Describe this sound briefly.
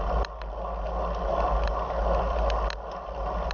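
Wind rushing over the microphone of a bicycle-mounted action camera at riding speed, with a steady low buffeting rumble and tyre noise on asphalt.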